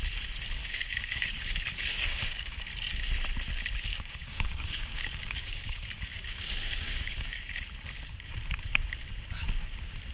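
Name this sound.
skis on snow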